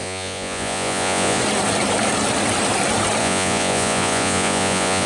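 Shallow rocky stream rushing over stones, a steady water noise that grows louder about half a second in.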